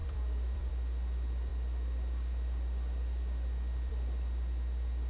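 Loud, steady low hum with a faint hiss above it: the recording's own noise, which drowns out everything else.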